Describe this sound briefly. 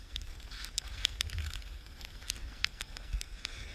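Wind and blowing snow against a pole-held action camera's housing: dense, irregular crackling clicks over a low wind rumble.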